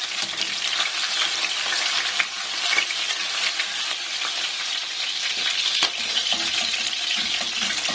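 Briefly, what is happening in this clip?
Chicken pieces frying in hot oil in a frying pan: a steady sizzle and crackle, with the pieces being stirred and turned with tongs.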